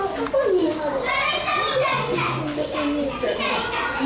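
Children's voices and people chattering, talking and calling over one another.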